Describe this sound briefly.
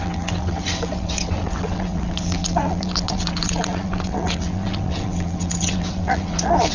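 Two-week-old puppies in a sleeping pile making faint irregular mouth clicks with a few brief squeaks, over a steady low hum.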